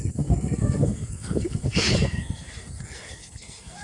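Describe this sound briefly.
A person laughing, over rumbling handling noise and knocks from a camera held against the body, with a few faint short calls that bend in pitch.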